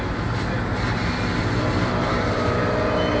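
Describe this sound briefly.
Rotary coal-car dumper machinery and the loaded railcar under its clamp: a steady mechanical drone with several held whining tones.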